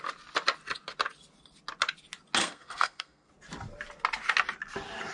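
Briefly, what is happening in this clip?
Handling noise from a plastic LED lamp and round plastic light fitting being moved about on a wooden table: a quick scatter of small clicks and taps.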